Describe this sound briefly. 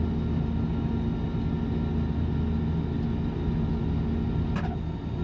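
Fendt 828 Vario tractor's six-cylinder diesel running at a steady idle.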